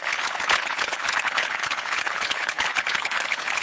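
Large audience applauding, many hands clapping in a dense, steady patter.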